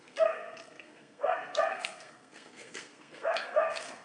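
Dogs barking: about five short barks in three bursts, mostly in quick pairs.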